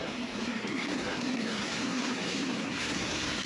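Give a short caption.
Mountain bike riding noise: tyres rolling on a dirt trail and wind on the microphone.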